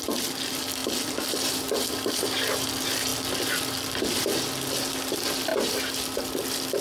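Galangal (blue ginger) spice paste frying in oil in a pot with a light sizzle, a wooden spatula stirring and scraping through it in irregular strokes. The light, even sizzle is the sign that the pot is at the right heat to cook the paste without browning it.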